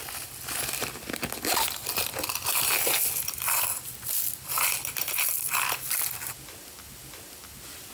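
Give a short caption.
Dry sequins and glitter poured from a plastic jar and handled over slime, making a dense run of small crackles and clicks. It comes in two spells with a quieter gap between them, and each spell has one sharper click.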